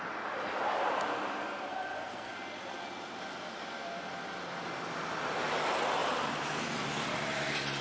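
Road traffic passing: two vehicles go by, each swelling and fading, about half a second in and again about five and a half seconds in.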